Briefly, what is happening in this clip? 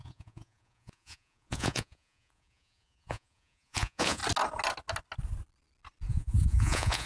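Scattered short rustles, crunches and knocks from footsteps and brushing through dry grass and brush, between long near-quiet stretches.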